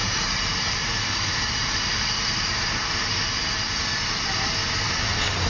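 Coach bus engine running at the curb with its door shut: a steady low hum under a steady high hiss. A short click near the end.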